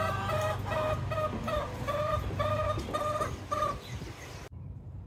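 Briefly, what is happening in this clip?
Backyard chickens clucking.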